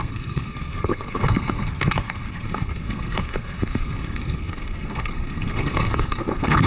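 Mountain bike rolling fast down a stony dirt trail: tyres crunching over dirt and stones and the bike rattling over bumps, with wind on the microphone. Sharp knocks about one and a half and three seconds in, and a louder jolt near the end.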